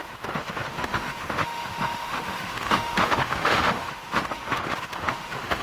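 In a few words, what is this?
wind noise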